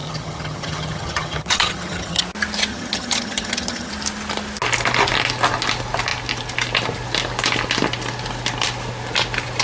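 Foil retort pouch crinkling and crackling as it is squeezed and kneaded to push stir-fried kimchi out onto rice. The crinkles are sparse at first and come thicker from about halfway through.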